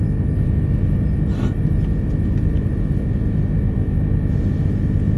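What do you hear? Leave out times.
Steady low rumble of Queensland Rail's electric Tilt Train, heard from inside the carriage as it moves off from the station.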